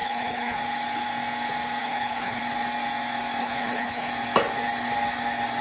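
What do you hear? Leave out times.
Electric stand mixer running steadily on low speed (about setting two) while liquid is poured into the flour; its motor gives a steady whine.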